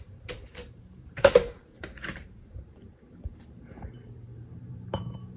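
Irregular clicks and knocks, the loudest about a second in. From about halfway, the low steady hum of a Harbor Breeze Grace Bay ceiling fan's motor, with one sharp click near the end.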